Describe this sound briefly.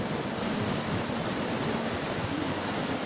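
Steady, loud rushing of a large waterfall and the white-water river below it.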